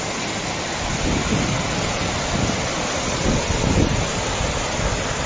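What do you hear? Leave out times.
Steady rushing of water over the rocks of a mountain stream.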